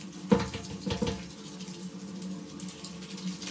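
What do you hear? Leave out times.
Hands working shampoo lather through a wet toy poodle's coat, giving wet squishing and scrubbing sounds over a faint steady hum in a small tiled bathroom.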